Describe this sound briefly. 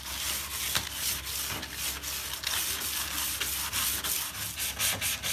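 Sandpaper rubbed by hand in rapid back-and-forth strokes over a cello's varnished wooden body, a light scuff-sanding so the next coat of finish will stick.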